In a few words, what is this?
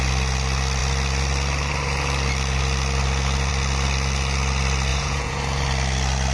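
tractor engine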